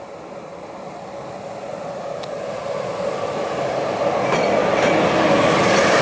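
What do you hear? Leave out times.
Rc-class electric train passing close by: rail and wheel noise builds to a peak.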